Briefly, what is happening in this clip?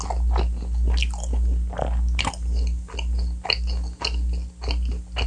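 Close-miked chewing of a mouthful of pizza with the mouth closed: a steady rhythm of chews with soft crunches of crust and wet mouth clicks.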